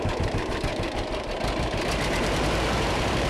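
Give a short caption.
1941 John Deere B tractor's two-cylinder engine running with a steady, even beat of firing pulses.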